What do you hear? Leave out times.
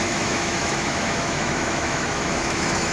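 Steady engine and tyre noise of a Hummer H3 SUV driving slowly across a parking lot.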